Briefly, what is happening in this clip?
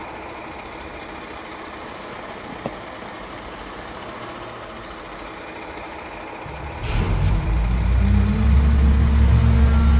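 Rear-loader garbage truck sound: a steady idling hum.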